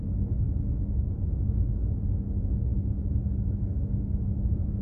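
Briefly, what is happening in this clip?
Container ship's engine and machinery drone while underway: a steady low rumble with a constant hum.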